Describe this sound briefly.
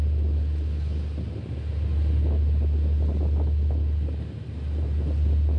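Wind buffeting the microphone.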